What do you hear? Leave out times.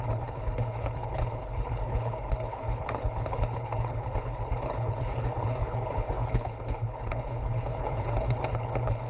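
Wind rushing over a handlebar-mounted GoPro camera and bicycle tyres rolling on a concrete sidewalk: a steady deep rumble with many small knocks and rattles as the bike rides over bumps and joints in the pavement.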